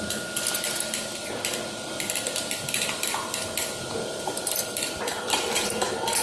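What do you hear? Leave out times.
A spoon stirring a wet mix of beaten egg, chopped onion and tomato in a bowl, clinking against the bowl rapidly and unevenly.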